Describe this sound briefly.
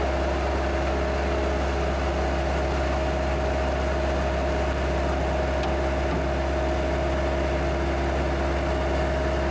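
1999 Bobcat 753 skid steer's four-cylinder Kubota diesel engine running steadily, with a steady engine hum throughout.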